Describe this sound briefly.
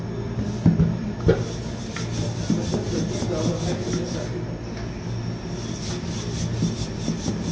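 Wooden rolling pin rolling out a round of flatbread dough on a countertop: rubbing and rolling.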